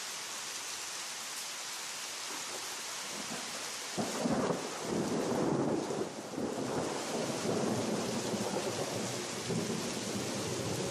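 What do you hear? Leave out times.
Steady rain falling on trees and grass.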